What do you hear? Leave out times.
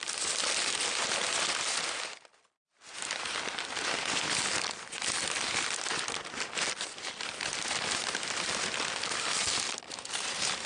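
Newspaper pages rustling and crinkling as they are handled. There are three long stretches with two brief silent breaks between them.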